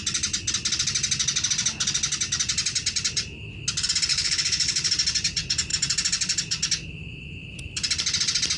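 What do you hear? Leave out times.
Eurasian tree sparrow singing in long bouts of rapid, unbroken chattering, broken by several short pauses, over a steady high tone.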